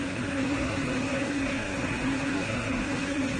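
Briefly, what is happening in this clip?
DMG Mori NLX1500SY CNC turning centre running a boring bar finish pass with high-pressure coolant spraying: a steady hum and hiss with a constant low tone.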